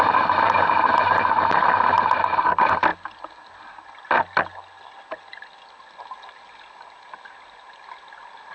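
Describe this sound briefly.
Underwater recording.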